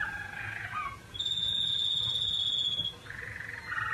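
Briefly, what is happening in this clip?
Domestic canary singing: long rolling trills, a run of quick sweeping notes.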